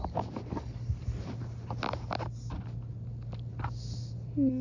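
Handling noise of a phone camera being picked up and positioned: scattered rustles and taps of fingers and fabric over a steady low hum. A voice starts near the end.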